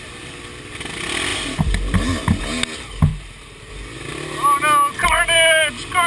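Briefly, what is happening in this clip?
Several dirt bike engines running at low speed close together, with the throttle opened in repeated rising revs.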